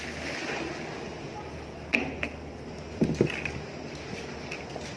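Plastic paint buckets being handled: paint pouring from one bucket into another at the start, then a few sharp knocks and two loud low thumps of the buckets a little after three seconds in.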